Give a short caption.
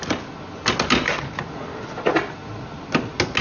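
Ink cartridges being pushed down into the plastic cartridge holder of an Epson WorkForce Pro WF-3820 inkjet printer: a string of irregular plastic clicks and taps as each cartridge is seated.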